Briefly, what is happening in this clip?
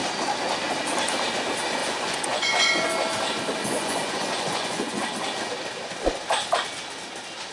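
Broad-gauge passenger coaches rolling past at speed: a steady rush of wheel-on-rail noise with clickety-clack over the rail joints.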